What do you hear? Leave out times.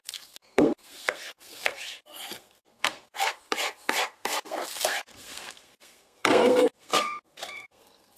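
Close-up kitchen handling sounds: a series of sharp clinks and knocks from dishes and utensils.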